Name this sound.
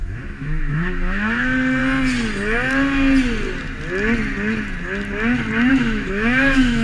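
snowmobile engine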